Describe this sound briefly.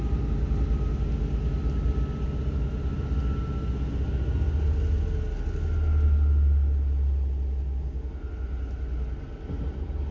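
Steady low rumble of a diesel railcar under way, heard from inside the passenger cabin, with a faint whine that climbs slowly in pitch over most of the stretch as the train gathers speed.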